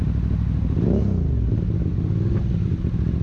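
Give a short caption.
Aprilia Dorsoduro 750 V-twin with an Akrapovic exhaust idling steadily.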